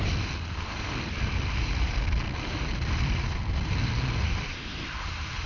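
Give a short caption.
Skydiving freefall wind rushing and buffeting hard over a head-mounted camera's microphone, steady and loud.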